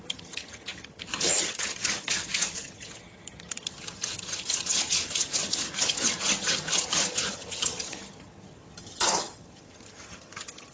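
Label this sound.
plastic packaging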